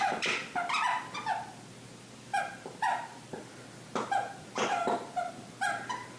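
Squeaky plush toy squeaked over and over as a standard poodle puppy chews it: short, pitched squeaks in quick bunches of two to five, with short pauses between the bunches.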